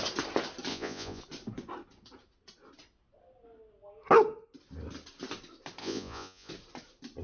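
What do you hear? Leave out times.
Pet dogs barking and whining, excited over a ball.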